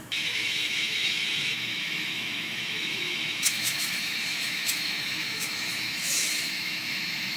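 A steady hiss that starts and stops abruptly, with a few light clicks and taps over it about halfway through.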